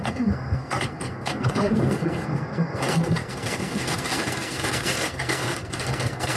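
Dishes and utensils being handled: a string of light clicks and knocks, with a stretch of rustling and scraping from about two and a half to five seconds in.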